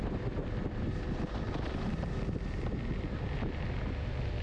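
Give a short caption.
Suzuki SV650's V-twin engine running steadily at cruising speed, mixed with heavy wind rush over a helmet-mounted intercom microphone.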